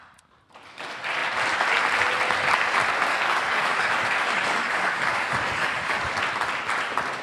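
Audience applauding: a dense, steady clapping from a roomful of people, starting about a second in and beginning to die down near the end.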